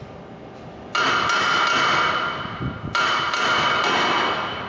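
Two hammer blows on steel, about two seconds apart, each ringing out for more than a second, as the new wheel hub and bearing assembly is driven into the steering knuckle.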